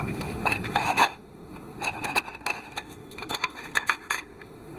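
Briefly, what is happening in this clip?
Clinks, clicks and scrapes of thin sheet metal and brass fittings as a British Army No. 7 cooker is handled and its tin case folded shut.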